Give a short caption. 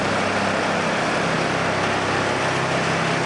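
Morbark 1200 tub grinder's engine running steadily under heavy machine noise.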